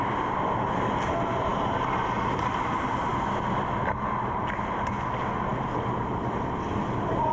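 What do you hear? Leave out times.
Steady, loud background noise of an indoor ice rink during hockey play, with a low hum under it and a few faint clicks of sticks and puck on the ice.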